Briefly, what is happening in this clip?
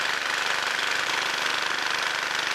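Diesel engine of on-track engineering machinery running steadily, with a constant mechanical clatter and hiss.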